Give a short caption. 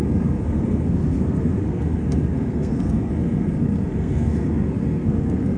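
Airbus A320 in its climb after takeoff, heard inside the cabin: a steady, loud low rumble of engines and airflow that holds even throughout.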